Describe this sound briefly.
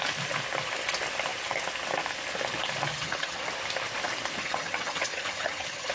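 Wood fire burning under a pot of steaming water: a steady hiss with many small crackles and a few sharper pops.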